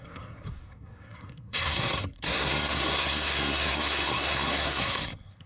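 Cordless electric ratchet run on a door-hinge nut: a short burst, then about three seconds of steady motor whine that stops. The bolt is turning with the nut, so the ratchet spins it without tightening.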